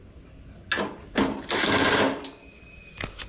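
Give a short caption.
Cordless impact driver hammering a screw in.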